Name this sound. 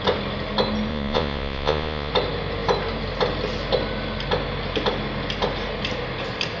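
wheel loader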